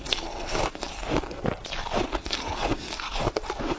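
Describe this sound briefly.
A spoon scraping and scooping packed shaved ice in a glass dish, and mouthfuls of the ice being bitten and crunched close to a clip-on microphone: a dense, unbroken run of fine crackles.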